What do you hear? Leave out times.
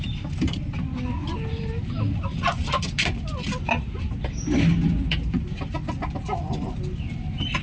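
A rooster giving short clucks now and then, with small birds chirping in the background and scattered clicks over a steady low rumble.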